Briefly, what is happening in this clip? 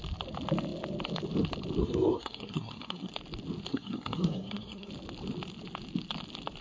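Water heard from underwater by a camera's microphone: an uneven, muffled low rumble and sloshing, scattered with many small clicks.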